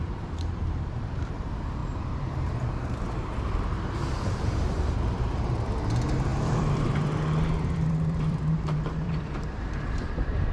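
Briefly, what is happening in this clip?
City traffic and a low rumble of wind and road noise heard from a moving bicycle.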